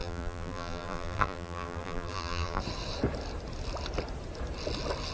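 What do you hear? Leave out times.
Water and handling noise on a small skiff during a fish fight.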